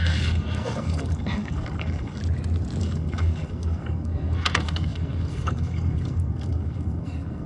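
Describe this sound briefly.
Water sloshing against a kayak's hull and outrigger float, with a steady low rumble of wind on the microphone and scattered small clicks.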